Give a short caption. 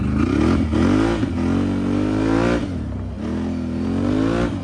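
2019 Can-Am Renegade XXC 1000 ATV's Rotax V-twin engine revving up and easing off several times as the quad accelerates on a test ride. It is running smoothly with no stalling.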